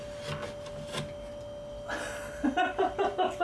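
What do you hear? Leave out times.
A man laughing.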